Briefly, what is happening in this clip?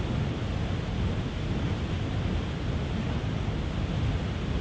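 Waterfall pouring steadily: a constant, unchanging rush of falling water.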